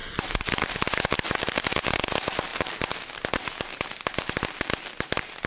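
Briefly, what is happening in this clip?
Lesli 'Cone of Crackling' firework fountain.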